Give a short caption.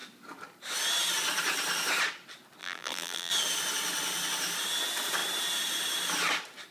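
Festool CXS 12-volt compact cordless drill driver boring into a wooden block, its motor running steadily with a high whine.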